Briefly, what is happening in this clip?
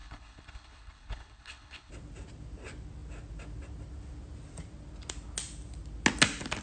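Felt-tip marker rubbing faintly on paper while colouring in.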